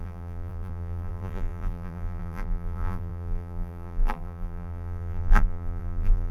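Car driving, heard from inside the cabin: a steady low road and engine rumble with a few sharp clicks or knocks, the loudest about five and a half seconds in.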